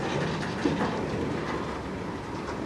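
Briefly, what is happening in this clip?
Freight train's covered hopper cars rolling past close by: a steady rumble of steel wheels on rail, broken by clanks and rattles.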